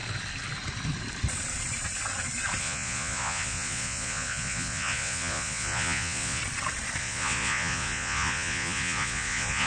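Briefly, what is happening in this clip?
Water running and trickling steadily.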